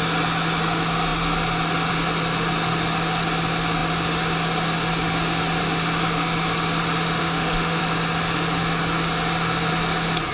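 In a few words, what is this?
heat gun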